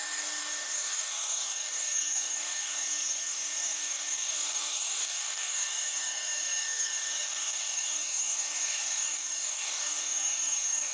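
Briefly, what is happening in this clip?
Woodworking CNC router's spindle running at speed with a steady high whine, its bit cutting a profile into MDF with a continuous hiss.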